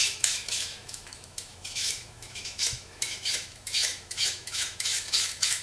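A flat vegetable peeler shaving thin slices off a raw fennel bulb. It makes a run of short scraping strokes, about three a second, with a brief pause between a half and one and a half seconds in.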